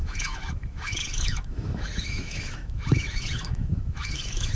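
Fishing reel being cranked in short spells, about one a second, as a hooked speckled trout is fought, with a steady low wind rumble on the microphone.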